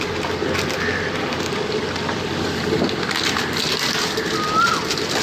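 Chicken and masala simmering and sizzling in a large aluminium cooking pot, with a spell of crackling about three seconds in. A bird gives one short whistled chirp near the end.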